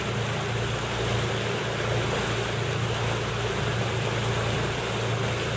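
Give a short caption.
A boat's engine running steadily under a loud rush of wind and water noise.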